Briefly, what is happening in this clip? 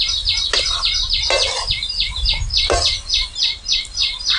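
Steel spoon stirring a thick vegetable mixture in a steel pan, clinking sharply against the pan a few times. Behind it, birds chirp in a rapid, even run.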